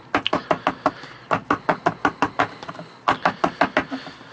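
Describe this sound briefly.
A plastic chocolate mold filled with melted chocolate is tapped repeatedly against a tabletop to settle the chocolate and knock out air bubbles.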